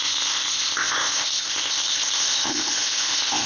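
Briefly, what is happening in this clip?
Chopped onions sizzling as they fry in hot oil in a nonstick pan, stirred with a silicone spatula, with a few light scrapes and taps against the pan over a steady hiss.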